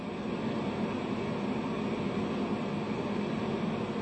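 Steady background noise: a constant hiss with a low hum under it, unchanging throughout.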